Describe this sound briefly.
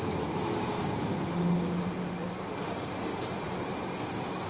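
Steady machinery noise of an overhead crane lowering a hydro generator rotor into its stator.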